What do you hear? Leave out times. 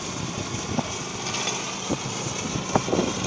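Small engine of a walk-behind wheat reaper-binder running steadily, growing louder as the machine comes closer.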